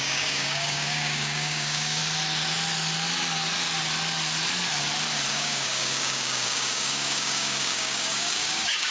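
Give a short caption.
International 1466 hot farm pulling tractor's turbocharged diesel engine running at full power while dragging a weight-transfer sled.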